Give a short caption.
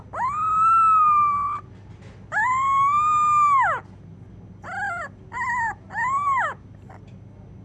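Very young puppy whimpering and crying in its sleep during a bad dream.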